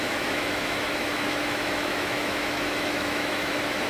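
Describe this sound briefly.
Steady mechanical hum: one constant mid-low tone over an even hiss, with no change in level.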